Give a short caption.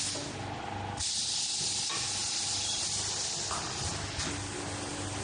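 Small automatic paper plate forming machine running through its cycle.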